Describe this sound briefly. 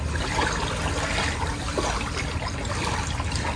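Small waves washing and trickling on a beach shore, a continuous uneven wash.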